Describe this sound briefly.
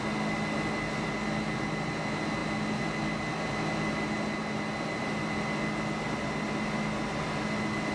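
Steady cabin drone of a Boeing 747-400's turbofan engines during the climb out after takeoff, heard from inside the cabin over the wing: an even rushing noise with a low hum and a thin whine, each held at a fixed pitch.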